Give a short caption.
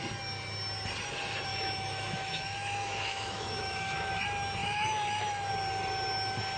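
Saker 3-in-1 cordless mini vacuum cleaner running: a steady high whine over rushing air, its pitch wavering slightly now and then as the nozzle is worked over a rubber car floor mat.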